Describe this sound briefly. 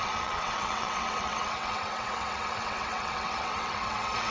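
Handheld electric heat gun running steadily, blowing hot air with a constant motor whine and hum while it heats a mower deck decal to loosen its glue.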